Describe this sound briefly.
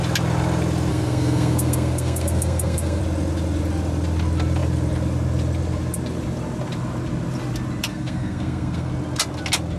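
Piston engine of a small light aircraft running steadily.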